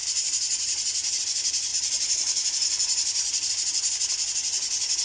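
Raw chicken pieces frying in hot oil in a wok: a steady sizzle.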